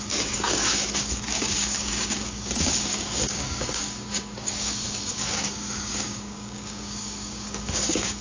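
Cardboard box and foam packing handled by hand: scattered soft rustles, scrapes and light knocks as a box is lifted out and its lid and foam insert opened.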